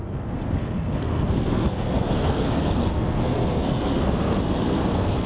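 Wind buffeting the microphone as the rider speeds up to about top speed on a Solowheel electric unicycle. It rises over the first second, then holds at a steady loud rush.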